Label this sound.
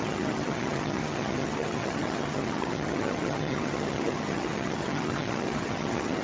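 waterfall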